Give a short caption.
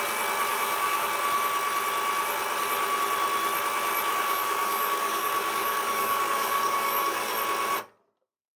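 Powerwinch P92001 electric lift winch on a popup camper running under load as it raises the roof.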